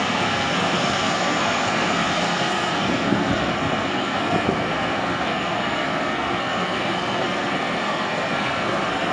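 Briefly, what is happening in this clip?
Boeing 777-200's GE90 jet engines at taxi idle as the airliner rolls slowly toward the gate: a steady whine of several high tones over a broad rushing noise.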